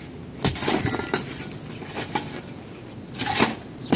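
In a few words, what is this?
knocking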